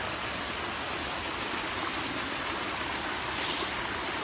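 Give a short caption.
Water rushing and splashing steadily down a rocky waterfall cascade.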